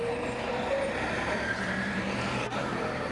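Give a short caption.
Voices of a crowd talking over a steady low rumble.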